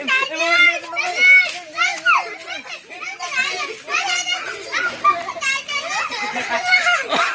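A group of children shouting and calling out excitedly over one another, their high voices sliding up and down in pitch.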